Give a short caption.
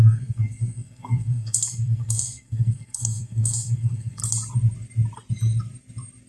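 Computer mouse clicking.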